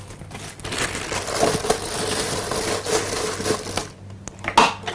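A thin plastic bowl cover crinkling and rustling as it is unfolded and stretched over a stainless-steel mixer bowl, with a short sharp sound near the end.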